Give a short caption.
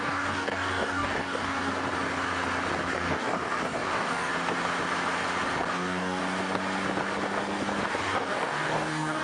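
BMW exhaust heard right at the tailpipes while driving, with road and wind rush.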